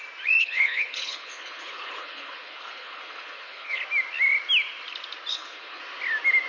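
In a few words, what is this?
bird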